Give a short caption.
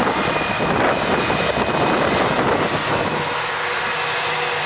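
Airbus A320-200 jet engines (IAE V2500 turbofans) running at low thrust as the airliner taxis: a steady rumble with a high whine.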